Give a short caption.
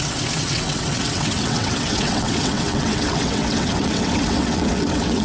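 Water pouring in a steady stream from a tap into a filling basin.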